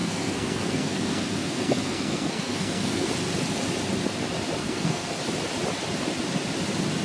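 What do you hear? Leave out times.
A tour boat's engine running underway, with its churning wake and wind on the microphone making a steady rushing noise.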